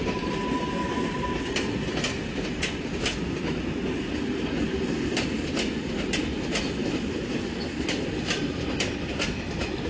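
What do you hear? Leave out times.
Passing railway coaches, their wheels clicking over rail joints and points over a continuous rolling rumble.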